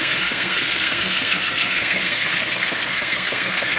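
Small mill steam engine (3-inch bore, 4-inch stroke) running steadily at about 200 rpm and driving a belted alternator: a continuous hiss over a light, rhythmic mechanical clatter.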